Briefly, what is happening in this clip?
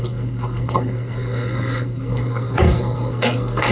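A crochet hook and fingers working cotton loops off the pegs of a potholder weaving loom to bind off the edge.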